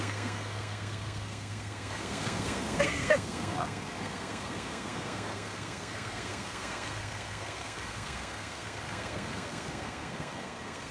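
Ocean surf breaking and washing up the beach as a steady rushing noise, with a brief high cry about two and a half seconds in.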